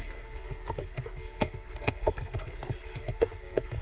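Typing on a computer keyboard: an irregular run of keystroke clicks as text is entered into a field.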